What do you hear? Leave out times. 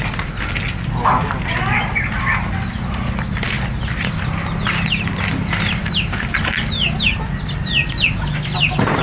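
Chickens clucking and peeping.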